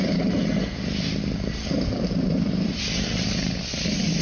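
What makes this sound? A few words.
cat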